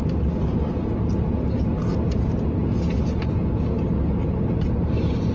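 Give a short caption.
Steady low rumble of a parked car idling, heard from inside the cabin. A few faint clicks of a fork on a takeout container come over it.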